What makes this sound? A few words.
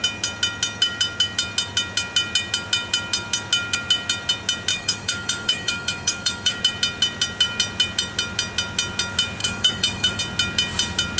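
crossing bell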